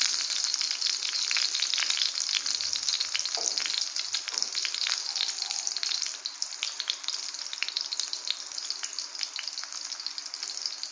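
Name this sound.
frying garlic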